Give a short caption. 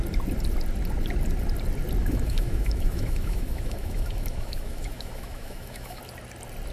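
Aquarium air stone sending a steady stream of bubbles up through the water, a continuous bubbling and trickling wash with small pops of bubbles breaking at the surface.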